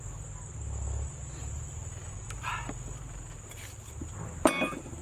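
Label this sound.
machete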